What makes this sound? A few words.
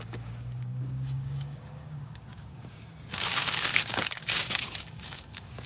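plastic wrapper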